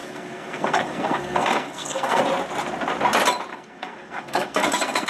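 Pool-wall concrete cracking and breaking under an excavator-mounted Rockblaster hydraulic hammer: a string of sharp, irregular cracks and knocks as slabs split and chunks fall, over a low machine hum.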